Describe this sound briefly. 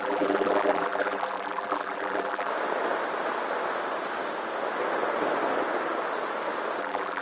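Air rushing over the microphone of a small electric FPV plane's onboard camera in flight, swelling and easing, with a faint steady hum from the motor and propeller underneath.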